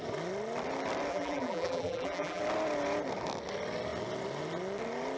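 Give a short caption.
Demolition derby car's engine, running through open exhaust pipes that stick straight up out of the hood, revving up and falling back again and again.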